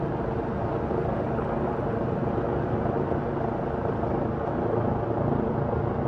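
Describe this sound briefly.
A train passing.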